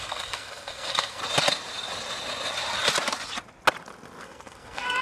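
Skateboard wheels rolling and scraping along a ledge and concrete pavement with a steady hiss, broken by a few clicks. A single sharp clack of the board hitting the ground comes a little under four seconds in.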